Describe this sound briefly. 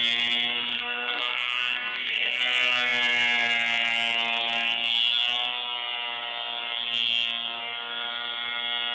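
Two-stroke chainsaw engine powering a small hovercraft, running at a steady high buzz.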